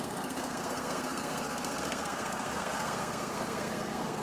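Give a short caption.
Wood-Mizer LX150 portable bandsaw mill's engine running steadily at an even, loud level.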